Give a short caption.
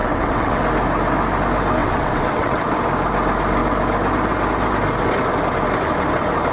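Deutz-Fahr tractor's diesel engine running steadily, heard from the cab.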